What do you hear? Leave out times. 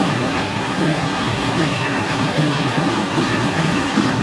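HTC Ravager planetary floor grinder running its diamond tool discs over a concrete floor, a dense, steady grinding noise.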